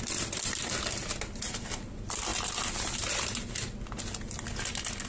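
Brown baking paper crinkling as gloved hands fold it over and press it around a log of meat mixture. The crackling is irregular, with a short lull about one and a half seconds in.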